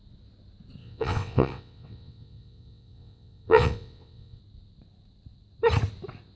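Dog barking in its sleep while dreaming: three short barks, the first one doubled, each about two seconds apart.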